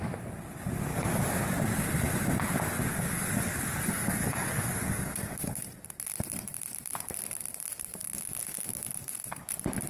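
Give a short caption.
Consumer fountain fireworks spraying sparks: a continuous crackling hiss dense with small pops, dipping briefly a few times.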